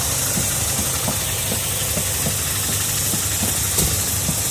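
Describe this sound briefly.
Dafra Apache 200 motorcycle's single-cylinder engine idling steadily, a low running sound with small uneven pulses.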